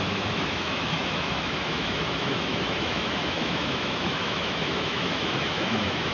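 Steady rush of flowing river water, an even hiss that holds without a break.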